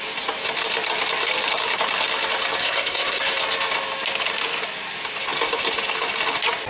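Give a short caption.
Socket ratchet clicking in several bursts of rapid clicks with short pauses between, as it is swung back and forth to run out a rear brake caliper carrier bolt that has already been broken loose.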